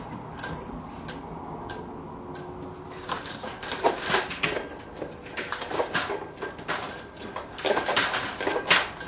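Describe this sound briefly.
Venetian blind slats clattering and rattling as a cat paws and pushes at them.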